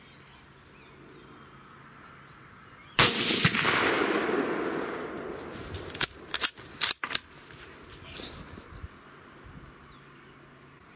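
A single hunting rifle shot at a roebuck, about a third of the way in. The report rolls and echoes away over about three seconds. A few sharp clicks follow some three seconds later.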